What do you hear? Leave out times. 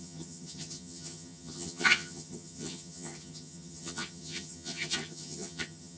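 Gym chalk squeezed and crumbled by hand in a bowl of loose chalk powder and chunks: irregular dry crunches and crackles, some sharper snaps as lumps break.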